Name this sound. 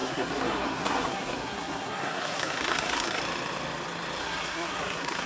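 pickup truck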